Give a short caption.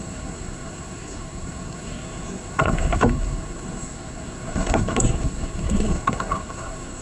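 Birds at a window seed feeder.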